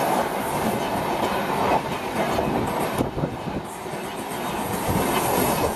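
Indian Railways express passenger coaches rolling past close by, a loud continuous rumble of wheels on the rails with irregular sharp clicks and clatter from the wheels and bogies.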